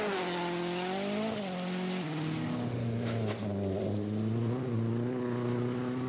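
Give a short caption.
Rally cars on a gravel special stage passing one after another, engines revving hard through the gears. The pitch climbs and drops with each shift, over and over.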